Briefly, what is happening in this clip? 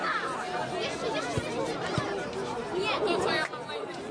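Several voices overlapping, players on a football pitch shouting and calling to one another.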